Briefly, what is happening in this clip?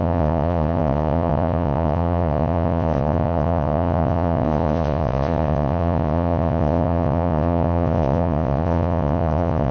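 Harley-Davidson Sport Glide's Milwaukee-Eight 107 V-twin running at a steady cruising speed, its engine and exhaust heard from the moving bike over a haze of wind and road noise.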